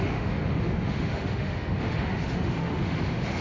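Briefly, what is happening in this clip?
A freight train of covered hopper cars rolls past at close range, making a steady rumble of steel wheels on rail.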